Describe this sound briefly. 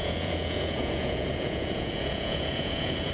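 Honda motorcycle engine running steadily on the move, its note stepping up and down a few times as the throttle and gears change, with wind and road noise over it.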